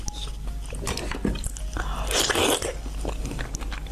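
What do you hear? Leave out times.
Close-miked biting and chewing of ripe mango flesh.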